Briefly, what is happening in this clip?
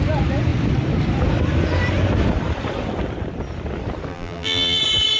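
Busy street noise of a crowded lane: vehicle engines rumbling and people's voices.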